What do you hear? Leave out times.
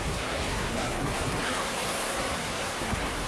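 Steady noise of city road traffic, with wind rumbling on the microphone.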